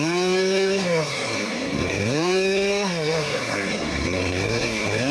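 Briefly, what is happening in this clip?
Two-stroke chainsaw running hard while cutting a log into firewood rounds.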